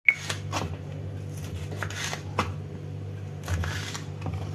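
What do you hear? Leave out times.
Kitchen knife cutting citron (narthangai) into small pieces on a wooden cutting board: a scattering of soft cuts and taps of the blade on the board, with a faint steady low hum underneath.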